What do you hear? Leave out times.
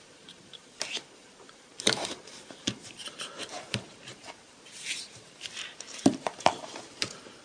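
Two Victorinox Swiss Army pocket knives being handled and laid side by side on a table: a scattering of small metallic clicks and taps with soft scraping and rustling between them.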